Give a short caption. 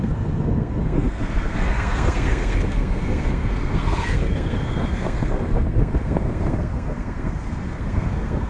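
Wind rushing over the microphone of a moving scooter, with the scooter's running underneath.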